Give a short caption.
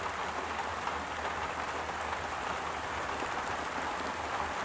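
Heavy rain pouring steadily, a dense even hiss of drops hitting the ground and surfaces.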